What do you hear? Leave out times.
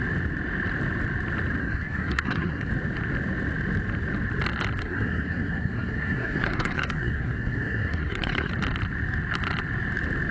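Steady wind buffeting and road and engine rumble picked up by a camera on a moving motorcycle, with a constant high hum and a few brief knocks from bumps in the road.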